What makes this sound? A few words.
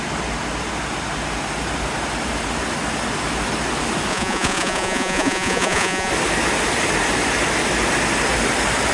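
stream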